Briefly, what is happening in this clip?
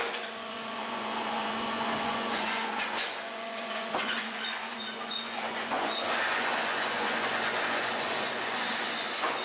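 Automatic concrete block making machine running: a steady machine hum and noise, with several sharp metallic clanks spread through it.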